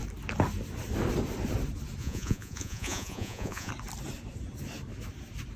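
Small fluffy dog squirming and rubbing against a person on a bed. Close rustling of fur and bedding, with a few sharp clicks.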